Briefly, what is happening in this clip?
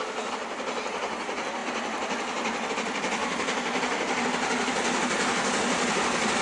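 Steam locomotive hauling a train through a station at speed.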